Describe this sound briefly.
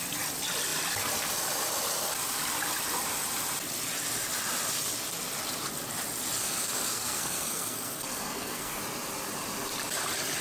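Water running and splashing steadily, starting abruptly, with a few sharp knocks and clatters over it.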